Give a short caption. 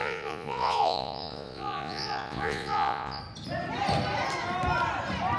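Basketball game in a large echoing gym: a basketball dribbled on the hardwood court and sneakers squeaking on the floor, with voices calling out across the hall.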